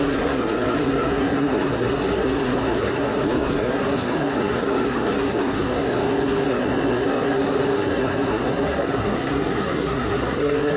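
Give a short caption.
Scania R124 truck's diesel engine running steadily with its loader crane's hydraulics working, a steady two-note whine over the engine note as the crane boom slews.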